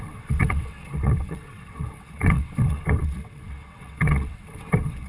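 Rowing stroke of a six-oared Cornish pilot gig: the wooden oars knock against the thole pins in pairs of sharp clunks, a pair about every two seconds in time with the stroke, over a steady rush of wind and water.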